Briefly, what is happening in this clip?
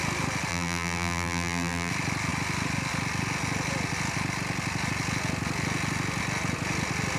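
Small two-stroke minibike engines running steadily, a dense fast-firing drone with a hiss over it.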